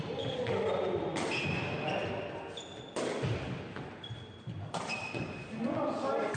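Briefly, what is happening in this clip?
A sepak takraw ball being kicked back and forth in a rally, a run of sharp smacks echoing around a large hall, with players shouting.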